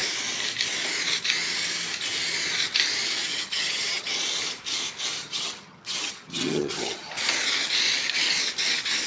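Aerosol spray can hissing as coating is sprayed onto bare welded sheet metal in long passes, with short breaks between passes about halfway through.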